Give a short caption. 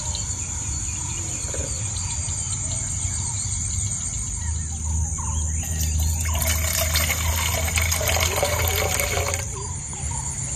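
Rice-paddy ambience: insects keep up a steady high-pitched drone over a low rumble, with scattered short bird calls.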